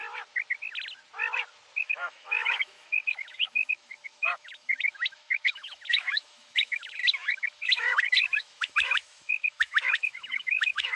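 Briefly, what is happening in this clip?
Common quail calling: a dense, continuous run of short, sharp chirping calls, some overlapping, with occasional click-like notes.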